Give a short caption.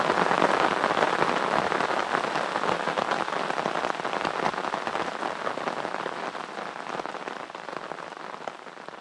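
Heavy downpour of rain on a river's surface.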